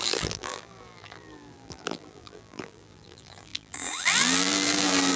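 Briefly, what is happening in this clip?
Electric RC plane's motor and propeller whining faintly, in a slowly falling pitch.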